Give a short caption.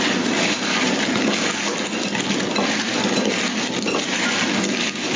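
Butter-coated apple slices being tossed with light brown sugar in a bowl: a steady gritty rustle with many small clicks.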